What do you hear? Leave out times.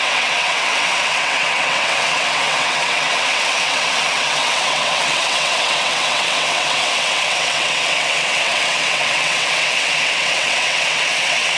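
Airbus A320 turbofan engines running at taxi power: a steady rushing noise with a thin, high, constant whine above it.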